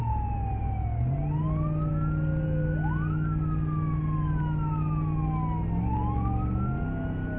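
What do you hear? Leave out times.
Emergency-vehicle siren wailing in repeated sweeps, each rising quickly and falling slowly, with two sweeps overlapping out of step, heard from inside the responding vehicle.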